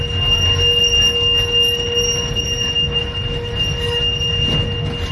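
Wooden-bodied tram running, a steady high-pitched whine held over a low rumble.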